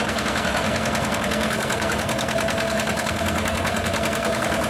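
Farm tractor engine running steadily under load, pulling the sled, with a fast even beat of firing pulses.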